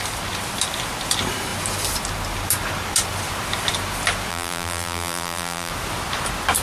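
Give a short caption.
Scattered light clicks and taps of a crank bolt and hex key being handled and fitted into a bicycle's crank arm.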